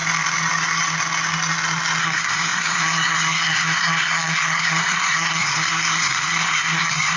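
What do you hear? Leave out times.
Bedini SHK pulse motor/generator running steadily.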